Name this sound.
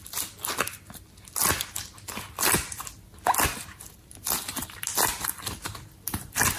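slime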